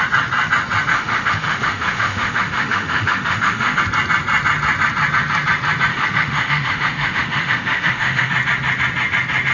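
N scale model freight train running along the track: a steady rattle of small metal wheels on rail with a rapid, even clicking, over a low motor hum.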